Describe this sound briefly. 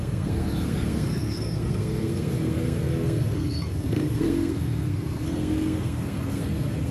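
Street traffic with motor engines running close by, mostly a low rumble with wavering engine tones.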